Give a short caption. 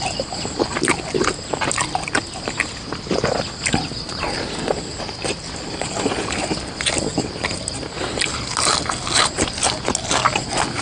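Close-up eating sounds.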